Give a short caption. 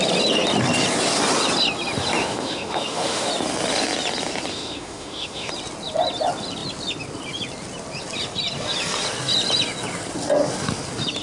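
Birds chirping and calling in short, scattered calls outdoors.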